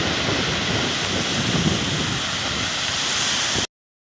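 Small waves washing onto a stony shingle beach, with wind rumbling on the microphone. It cuts off suddenly to silence near the end.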